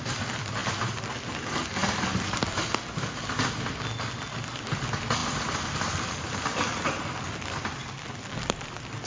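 Steady rain on a city street, with scattered sharp drips and ticks over a low, steady rumble.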